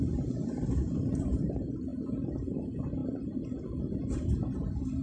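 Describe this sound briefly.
Steady rumble of a car driving at highway speed, heard from inside the cabin: tyre and road noise on concrete pavement with an engine hum.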